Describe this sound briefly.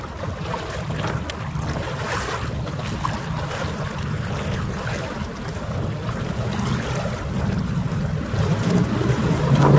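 Wind buffeting the microphone over harbour water, a steady noisy rumble with no clear tones, played back fast-forwarded.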